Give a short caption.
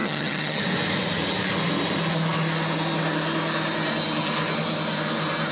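Small electric motor and gearing of an N-gauge model locomotive running along the track, a steady mechanical hum with a thin high whine.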